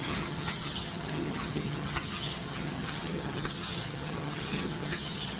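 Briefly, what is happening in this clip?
Washing powder packing machine running.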